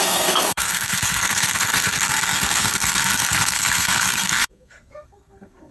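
Food sizzling as it fries in a pan on a gas stove, with a sharp knock just before half a second in; the sizzling cuts off abruptly near the end.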